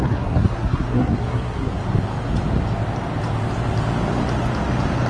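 Pickup truck approaching and driving past, a steady low engine hum with tyre noise.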